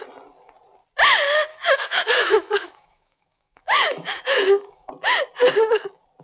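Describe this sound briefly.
A person's voice in wordless outbursts with gasps: three runs of short, high, pitch-bending vocal cries, separated by brief silences.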